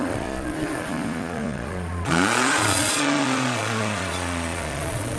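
Car engine revved twice: each time the pitch jumps up quickly and then slowly falls away. The second rev is louder, with more exhaust hiss, and the sound cuts off suddenly near the end.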